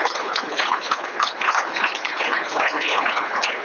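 Audience applauding: many hands clapping irregularly, with some voices mixed in.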